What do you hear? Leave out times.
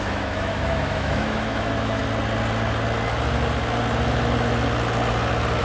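Diesel engine of a wheeled excavator running steadily under load while it digs sludge.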